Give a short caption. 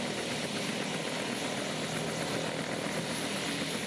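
Bell UH-1H Iroquois (Huey) helicopter running steadily on the ground. Its Lycoming T53 turboshaft and two-bladed main rotor keep turning at a constant speed.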